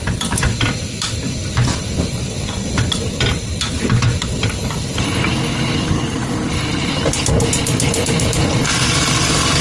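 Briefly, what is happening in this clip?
Kimchi heating in an earthenware pot on a gas stove, with light clicks and knocks of spoons and utensils.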